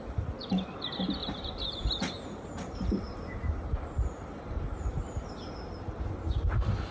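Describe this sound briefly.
Small birds calling: short high chirps repeat throughout.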